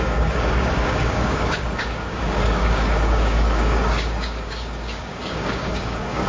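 Low rumble of a motor vehicle passing on the street, swelling about two and a half to three and a half seconds in and then fading, with a few faint clicks over it.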